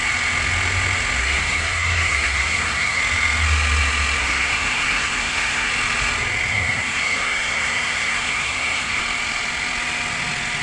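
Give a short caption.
Handheld hot-air plastic welding gun running: a steady fan whir with a high hiss.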